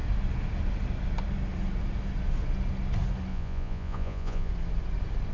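Car engine and road noise heard inside the cabin, a steady low hum as the car rolls slowly forward, with a few faint clicks.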